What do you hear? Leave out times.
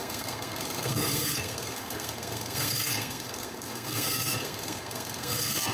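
Flat hand file rasping across the spine of a steel knife blade clamped in a vise, cutting decorative spine filework.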